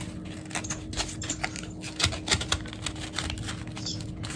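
Thin cardboard pieces being handled and slid together at their cut notches: light, irregular taps, scrapes and rustles.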